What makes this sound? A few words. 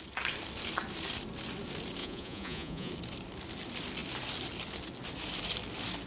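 plastic bag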